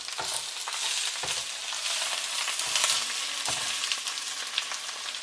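Baby spinach frying in hot oil in a skillet, a steady sizzle with fine crackles as it is stirred with wooden chopsticks, with a few dull knocks along the way.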